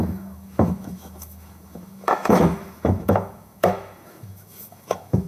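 Hammer blows on the metal end housing of an old pool pump motor: about a dozen irregular knocks, some in quick pairs, each with a short ring. The blows are meant to knock the housing loose so the burnt-out motor can be dismantled.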